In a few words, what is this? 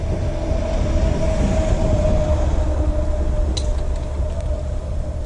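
engine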